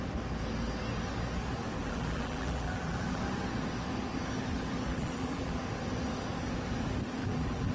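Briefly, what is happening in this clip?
Steady drone of aircraft-apron machinery with a constant low hum running through it, with no sudden events.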